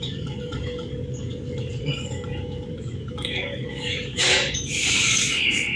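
Electric drill briefly boring into the steel table frame about four seconds in: a short sharp burst, then a second or so of steady high hiss that cuts off suddenly. Before that there is only faint room hum.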